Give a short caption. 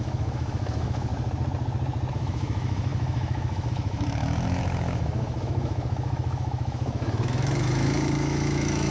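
Four-wheeler (ATV) engine running steadily while riding a trail.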